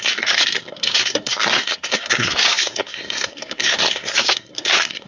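Clear plastic wrapping crinkling and rustling in irregular bursts as it is pulled off a small wooden stand by hand.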